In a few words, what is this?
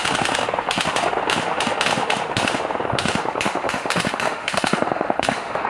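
gunfire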